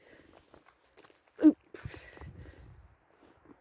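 Footsteps in wet snow: faint, irregular soft crunches and low thuds. About one and a half seconds in comes a brief vocal sound, the loudest moment.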